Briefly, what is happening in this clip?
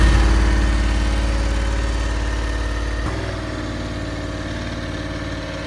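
BMW i3 REx range-extender engine, a small two-cylinder petrol engine, running steadily during its maintenance cycle.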